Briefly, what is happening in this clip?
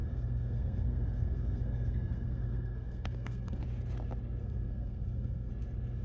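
Steady low machine hum.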